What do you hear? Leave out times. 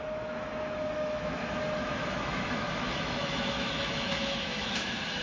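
Long freight train of oil tank wagons rolling slowly past: wheels clattering over the rail joints with a steady high-pitched squeal from the wheels.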